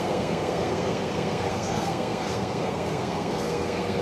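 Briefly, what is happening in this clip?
Inside a moving SBS Transit C751C metro car: a steady rumble of wheels on rail and running noise with a faint motor whine.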